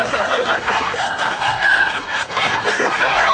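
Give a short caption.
Many people laughing at once: overlapping giggles, snickers and chuckles from several voices, continuous and densely layered.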